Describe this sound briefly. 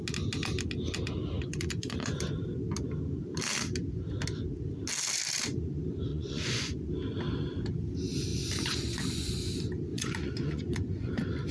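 Scattered light clicks, taps and short rustles of small objects being handled.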